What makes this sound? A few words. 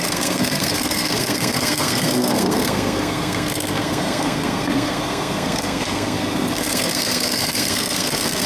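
sewing machine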